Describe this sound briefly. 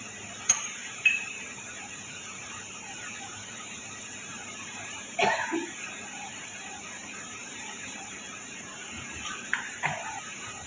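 Diced potatoes and tomato frying in oil in a pan, a steady sizzling hiss, with a few sharp clicks and knocks scattered through it.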